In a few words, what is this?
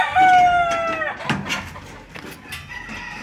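rooster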